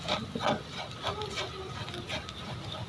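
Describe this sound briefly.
A spatula scraping and clinking against a pan while stir-roasting a dry mix of grated coconut and dried prawns, in irregular strokes with a few sharper knocks.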